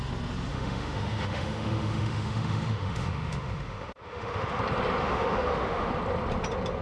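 Commercial walk-behind lawn mower's engine running steadily. The sound drops out for an instant about halfway through and comes back with a brighter, higher tone.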